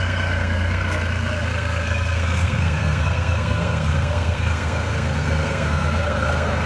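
Diesel tractor engine running steadily under load as it hauls a trailer loaded with earth over a dirt track.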